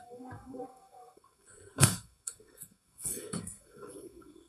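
Small side cutters snipping off the excess of a thin wire jumper soldered onto a circuit board: one sharp snip about two seconds in, with lighter clicks and handling noises around it.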